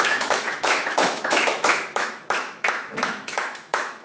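A small audience clapping, the separate claps clearly distinct, thinning out and getting quieter toward the end.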